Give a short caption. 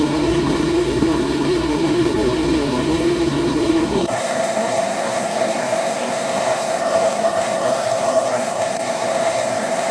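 Beaumont Metal Works 2x72 belt grinder with a 240-grit ceramic belt on the small-wheel attachment, running with a steady whine, grinding titanium knife-handle parts.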